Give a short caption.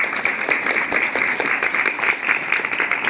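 Audience applauding: many hands clapping loudly and densely.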